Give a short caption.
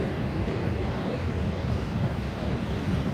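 Autorack cars of a freight train rolling past close by: a steady rolling rumble of steel wheels on the rails.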